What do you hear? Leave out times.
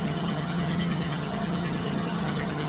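Small boat's engine running steadily, a low, even hum that does not change.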